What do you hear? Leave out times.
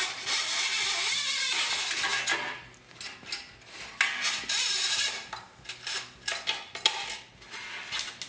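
A long choke cable being pulled and fed through a lawn tractor's metal frame, its housing scraping and rattling against the metal.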